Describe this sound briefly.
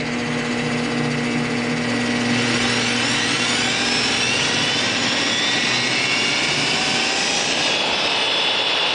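Milwaukee magnetic drill press motor running unloaded with a steady whine.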